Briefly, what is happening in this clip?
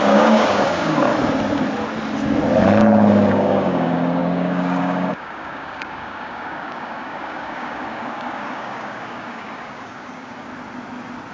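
Aston Martin Rapide's V12 revving and accelerating hard, its pitch climbing and falling through the revs.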